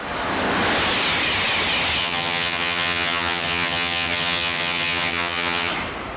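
A TGV high-speed train passing close by at speed: a loud, steady rushing of air and wheels on the rails. It sets in quickly at the start and fades from about five and a half seconds in as the train goes by.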